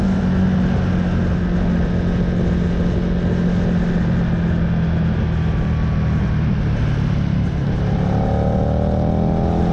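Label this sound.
motorcycle engine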